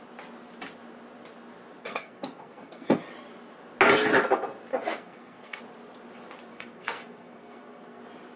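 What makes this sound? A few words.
spoon and pan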